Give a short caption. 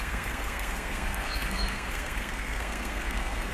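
Steady hiss of wet snow and rain falling, with wind rumbling on the phone's microphone.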